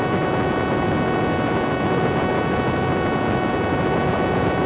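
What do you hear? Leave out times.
Parrot Disco fixed-wing drone's electric motor and propeller whining at a steady high pitch on high power, over heavy wind noise on the microphone.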